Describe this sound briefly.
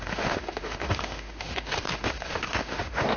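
Yellow padded paper mailer being handled and torn open, its paper crinkling and tearing in irregular crackles and rustles.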